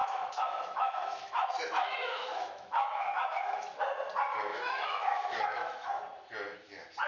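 Many dogs barking at once in a nearby dog daycare, a dense, overlapping din with barely a break. It eases briefly about six and a half seconds in.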